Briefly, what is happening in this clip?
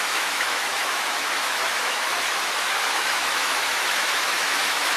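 Wind rustling through tree leaves.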